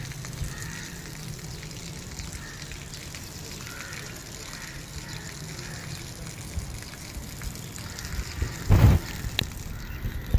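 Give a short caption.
Outdoor ambience: a steady low rumbling hiss, like wind on the microphone, with faint short bird chirps repeating in the background.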